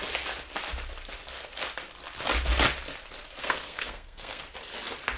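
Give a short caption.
White plastic mailer bag crinkling and tearing as it is slit with a knife and pulled open by hand, an irregular run of crackles with a few low thumps.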